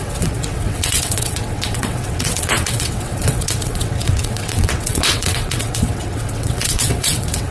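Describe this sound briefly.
Wood fire crackling in a fireplace, with irregular sharp pops, some much louder than the rest, over a steady low hum.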